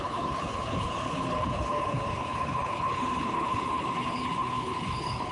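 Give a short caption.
Sydney Trains A set (Waratah) double-deck electric train pulling into the platform and slowing to a stop: rumbling running noise.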